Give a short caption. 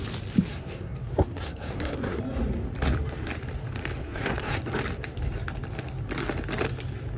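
Aluminium foil crinkling and rustling as hands fold, crimp and press it into a tight wrap, with many irregular crackles.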